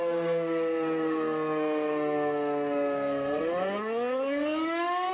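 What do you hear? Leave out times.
Fire brigade alarm siren sounding the call-out: its tone falls away.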